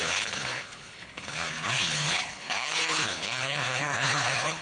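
Motocross dirt bike engine revving hard as it is ridden round the track, its pitch rising and falling with the throttle. It drops off briefly about a second in and again about two and a half seconds in.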